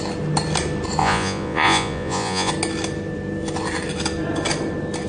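A metal spoon scraping and clinking against a ceramic bowl while sticky ground gond paste is scraped out of it: light irregular scrapes and taps, with two sharper clinks, one about a second in and one near the end.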